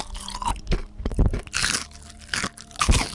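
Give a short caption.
Loud crunching and chewing of crispy cooked fish: about a dozen sharp, irregular crunches as it is bitten and chewed.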